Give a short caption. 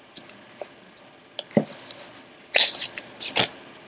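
Trading cards in plastic top loaders and sleeves being handled.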